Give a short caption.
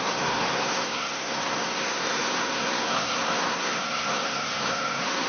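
Hyundai HYW2500P petrol pressure washer's engine running steadily under load while spraying.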